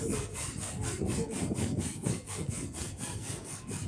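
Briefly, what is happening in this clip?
Narrow-gauge steam locomotive working along at a steady pace.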